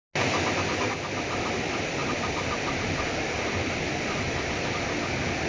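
River water rushing steadily over a low weir, a constant even roar.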